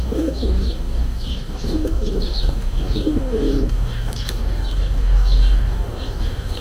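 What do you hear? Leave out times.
A pigeon cooing.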